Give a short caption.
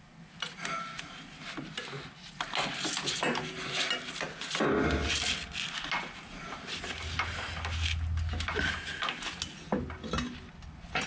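Hand tools on engine metal: a wrench and crow's foot clinking, knocking and scraping at irregular intervals as they are fitted around a coolant tube to loosen a fastener.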